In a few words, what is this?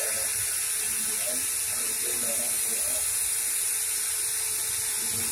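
background noise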